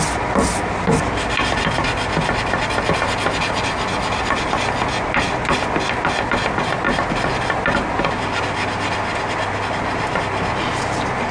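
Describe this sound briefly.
Sanding block rubbing back and forth over the freshly lacquered neck of a 1970 Fender Jazz Bass, wet sanding the finish. It is faint.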